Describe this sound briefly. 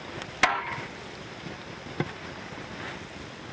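Sliced onions frying in oil and ghee in a large metal pot, a steady sizzle, as a long metal ladle stirs them.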